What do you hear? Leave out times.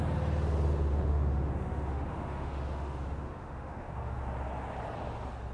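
A motor vehicle passing by.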